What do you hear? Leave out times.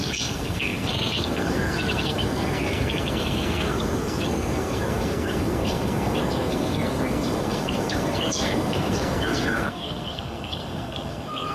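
Wild birds chirping and calling, many short chirps and a few sliding calls, over a steady background hiss of bush ambience. The background changes abruptly a few times, where separate recordings are cut together.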